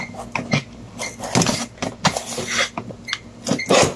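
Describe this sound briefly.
Butter knife cutting through the tape on a cardboard box, with irregular scraping, cardboard rustling and sharp knocks as the box is handled.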